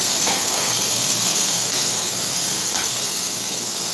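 Barbecue chicken sizzling on a hot steel plate over a gas burner, a steady hiss, with a few light clicks of metal tongs.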